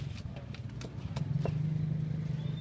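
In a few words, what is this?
engine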